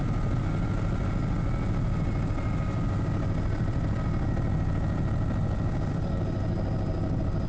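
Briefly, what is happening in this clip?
Helicopter in flight, heard from inside the cabin: a steady loud rumble of rotor and engine with thin high whining tones over it.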